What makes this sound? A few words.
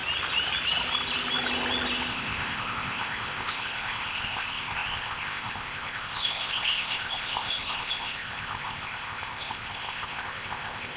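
stream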